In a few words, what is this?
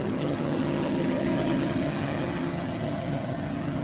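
vehicle engine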